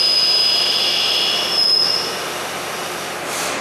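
CNC lathe parting the finished part off the bar stock, with coolant spraying. A steady high whine rises slightly and stops about two seconds in, leaving a continuous hiss.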